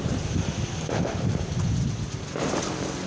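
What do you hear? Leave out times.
Vehicle driving.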